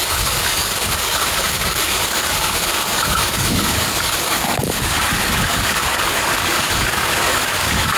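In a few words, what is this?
rain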